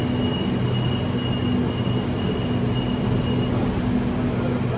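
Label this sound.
train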